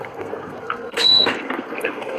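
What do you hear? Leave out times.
Scallops sizzling steadily in a hot skillet.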